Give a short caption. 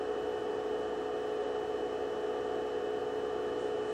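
Steady background hum and hiss of a small room, with a few faint constant tones and no other sound.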